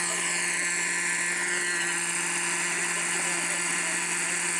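O.S. MAX-46FX-H two-stroke glow engine of a Hirobo Lama SA-315B scale RC helicopter running on the ground, driving the main and tail rotors. A high whine drops in pitch over the first couple of seconds, then the engine holds a steady speed.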